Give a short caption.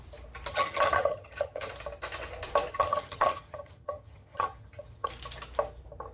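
Steel carabiners, rings and chain links clinking and jangling as a rope is rigged onto anchor hardware, in irregular clusters of sharp metal clicks with short quieter spells between.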